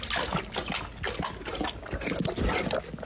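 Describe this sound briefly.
Irregular rustling and scuffling noises.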